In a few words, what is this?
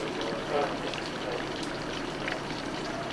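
ambience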